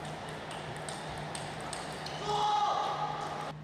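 Table tennis rally: the celluloid ball striking paddles and table in sharp clicks about twice a second. About two and a half seconds in a player gives a loud shout on winning the point, which cuts off suddenly near the end.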